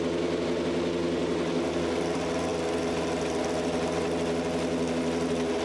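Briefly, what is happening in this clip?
Naturally aspirated racing V8 of a single-seater formula car idling steadily in the pit box while being warmed up, with an even, unchanging engine note and no blips of the throttle.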